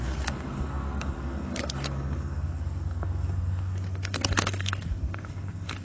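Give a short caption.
Thin plastic bag rustling and crinkling in several short bursts as it is handled, over a steady low hum.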